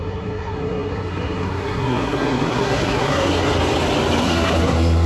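Coal truck approaching and passing close by: low engine drone and tyre noise grow steadily louder and are loudest near the end.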